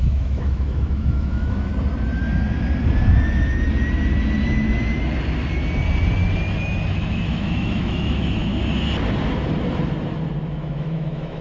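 Jet aircraft engine spooling up as if for takeoff: a heavy low rumble under a whine that rises steadily in pitch for about eight seconds, then eases off near the end.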